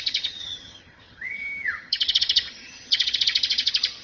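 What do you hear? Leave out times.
Bar-winged prinia (ciblek) singing steadily.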